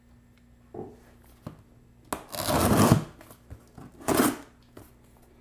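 Packing tape on a cardboard box being slit open with a hand tool: a long scraping tear about two and a half seconds in and a shorter one about four seconds in, with a few light knocks on the cardboard.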